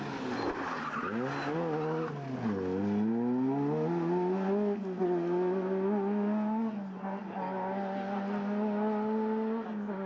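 Rally car engine braking into a bend, its revs dropping about one and a half seconds in, then accelerating hard out of it and holding high, nearly steady revs as the car pulls away down the straight.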